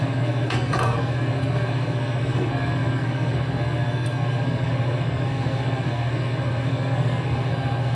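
Steady low mechanical hum of a fan running, with a brief light handling sound about half a second in.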